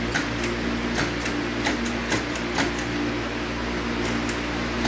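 A string of sharp clicks and taps, irregular, about two or three a second with a short pause in the middle, from hand work on the motorcycle's newly fitted foot controls, over the steady hum of a workshop fan.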